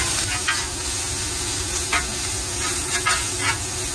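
Thin-sliced ribeye with peppers and onions sizzling on a hot gas griddle, a steady hiss. Metal tongs click and scrape against the griddle plate now and then as the meat is turned.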